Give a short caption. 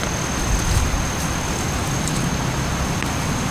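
An insect's steady, high, unbroken tone over a soft hiss of field ambience.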